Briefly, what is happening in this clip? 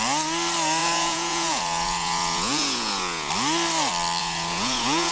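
Echo SRM-3610 brushcutter's two-stroke engine running at high revs while its three-tooth blade cuts thick grass and weeds. The engine speed dips again and again and recovers, dropping sharply a few times as the blade bogs down in the dense growth.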